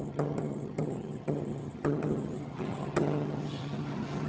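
Stylus writing on the screen of an interactive whiteboard: a run of sharp, irregular taps, about two a second, with faint scratching strokes between them.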